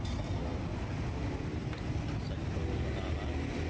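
Steady low rumble of loud background noise, like traffic passing; the frying hiss drops away about a quarter second in.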